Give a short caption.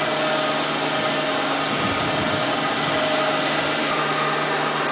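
Sawmill machinery running steadily.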